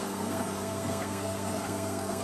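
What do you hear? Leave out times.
Two-capstan wire drawing, straightening and cutting machine running steadily: an even mechanical hum with several constant tones over a noisy wash.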